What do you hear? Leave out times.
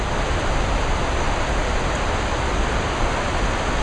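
Steady rushing noise, even and unbroken, with a deep rumble underneath.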